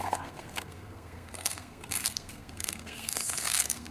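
Clear plastic packaging crinkling and crackling as it is handled, in irregular bursts that grow busiest near the end.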